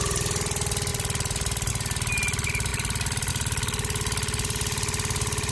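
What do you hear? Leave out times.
Small engine running steadily with a fast, even chugging.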